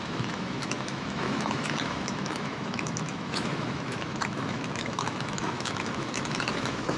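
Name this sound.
rain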